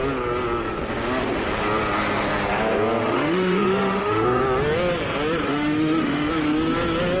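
Grass kart engine heard onboard at racing speed, its pitch wavering up and down with the throttle. It drops about two and a half seconds in as the kart slows to around 20 mph, then climbs again as the kart accelerates back past 30 mph.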